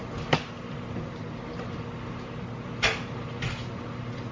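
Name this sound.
kitchen cabinet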